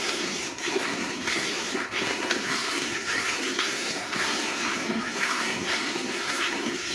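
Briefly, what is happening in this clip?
Hand milking of a cow: streams of milk squirting into a metal pail of frothy milk, a continuous hissing splash.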